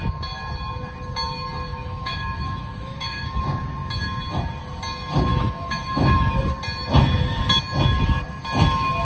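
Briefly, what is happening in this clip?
Pere Marquette 1225, a 2-8-4 Berkshire steam locomotive, and its train arriving slowly.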